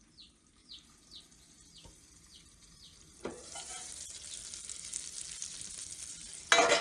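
Meat patties frying in a stainless steel skillet: the sizzle jumps up when the lid is lifted about three and a half seconds in and goes on as a steady hiss, with a brief, much louder burst near the end. Before that, high falling chirps repeat about twice a second.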